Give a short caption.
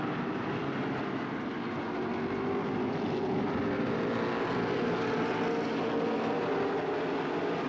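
Super late model stock cars racing on an oval, their V8 engines running hard in a pack, the pitch rising and falling as they pass.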